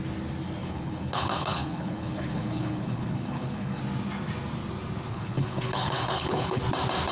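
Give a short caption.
Silicone spatula scraping cake batter out of a bowl into an aluminium tube pan: two brief scrapes early.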